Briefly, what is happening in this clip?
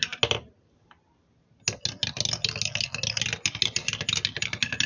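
Glass marbles rattling down a wooden spiral petal marble run, clicking rapidly as each marble drops from petal to petal.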